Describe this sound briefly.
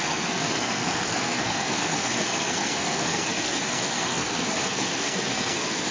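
Floodwater pouring over a lake's masonry spillway and churning in the pool below: a steady, even rushing.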